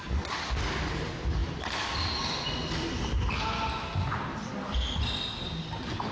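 Badminton hall sounds: a scattering of sharp racket-on-shuttlecock hits and short squeaks of court shoes on the wooden floor, with footfalls and a few voices echoing in the large hall.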